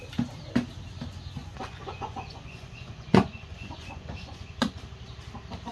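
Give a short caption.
Chickens clucking, with a few sharp knocks.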